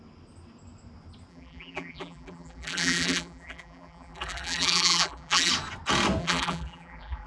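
Power drill driving screws into a framing board, in four short runs, the second and longest rising in pitch as the motor speeds up.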